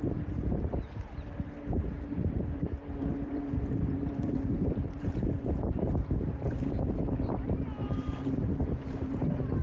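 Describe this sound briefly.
Wind buffeting the microphone in uneven gusts.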